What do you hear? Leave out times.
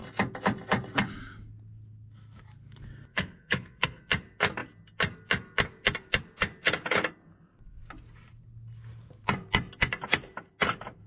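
Hammer driving a tapered steel roll pin into a Western Wide Out plow mount latch.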